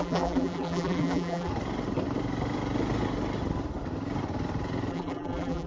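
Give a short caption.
Hero XPulse 200's single-cylinder engine running under throttle on a rocky track, with frequent clatters and knocks from the bike over the stones.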